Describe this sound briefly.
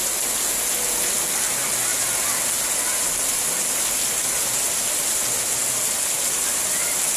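Heavy rain falling steadily on roofs and paving, an even hiss with no letup.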